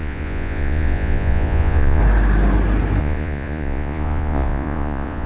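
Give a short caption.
A vehicle passing by.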